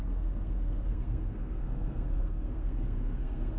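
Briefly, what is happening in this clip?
Car driving along a smooth road, heard from inside the cabin: a steady low rumble of road and engine noise that swells and eases a little as the car goes.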